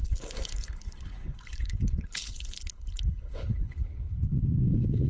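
Water trickling and splashing from the small tap of a plastic water drum over hands being washed beneath it. A low rumble under it swells near the end.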